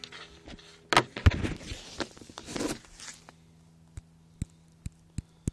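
The last acoustic guitar chord fades out under loud knocks and rubbing, as the recording phone is handled about half a second in. After that come sharp single clicks, about two a second, over a faint steady hum.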